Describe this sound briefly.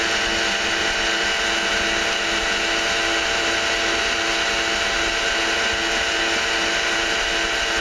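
Wine pump running steadily during a pumping-over of fermenting red wine.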